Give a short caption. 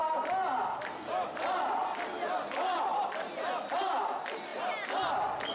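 Many mikoshi carriers shouting a rhythmic chant together as they shoulder the portable shrine.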